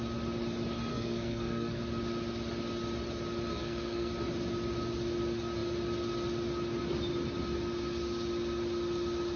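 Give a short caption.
Hydraulic scrap metal baler running: its hydraulic pump and motor hum steadily while the cylinders swing the lid open.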